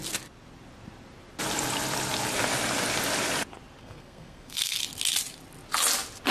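A small new potato pressed flat under plastic wrap, a brief crushing crackle; then about two seconds of steady sizzling as the potatoes fry in oil, starting and cutting off abruptly; then several sharp crunches as the crisp fried potatoes are bitten.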